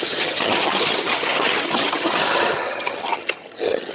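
Thin plastic shopping bag rustling and crinkling as items are pulled from it, dying away about three seconds in, with a few light clicks of handling after.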